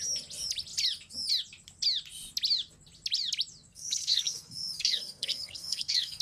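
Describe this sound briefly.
Bar-winged prinia (ciblek) singing.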